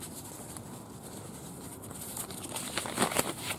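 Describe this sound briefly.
Paper rustling and crinkling as an old instruction manual is handled.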